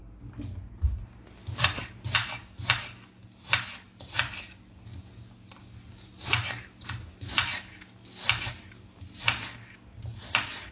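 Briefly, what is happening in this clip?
Knife cutting a green apple on a bamboo cutting board.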